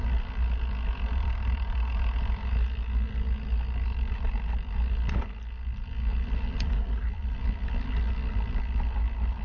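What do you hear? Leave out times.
Mountain bike riding fast down a dirt singletrack, heard from a camera mounted on the bike or rider: heavy wind rumble on the microphone over the rolling of knobby tyres on dirt. Sharp knocks and rattles from the bike come and go as it goes over bumps.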